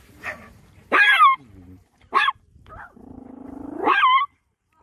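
A dog barking and growling: a few sharp barks, then a low growl that runs straight into a long, loud bark about four seconds in.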